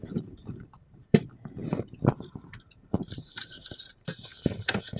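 Hands working wiring and plastic motor connectors on a 3D printer's control board: scattered clicks and knocks as a connector is pushed on, with rustling of wires between about three and five seconds in.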